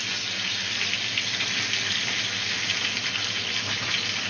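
Marinated chicken leg pieces frying in hot oil in a pan, a steady sizzle.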